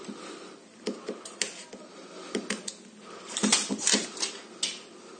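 Fingernails picking and scratching at the protective plastic film on the back of a smartphone around its camera, with scattered light clicks and a crinkling rustle as the film is peeled, busiest about three and a half seconds in.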